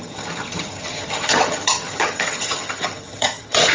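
Fabric drawstring bag rustling as a small plush toy is pushed into it, with scattered light scratching and handling noises and one sharp click or knock near the end.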